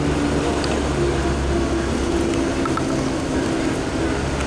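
Steady low engine or motor drone, holding an even pitch, with a few faint clicks about three seconds in.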